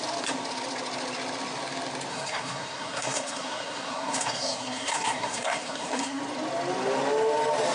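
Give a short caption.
Colored pencil and drawing paper being worked by hand: a few small taps and scrapes as the sheet is handled.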